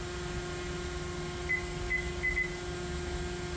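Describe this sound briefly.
Short high beeps in three scattered clusters, from keys being pressed on the CNC control, over the steady hum of the DMG Mori NTX 1000 machine running at idle.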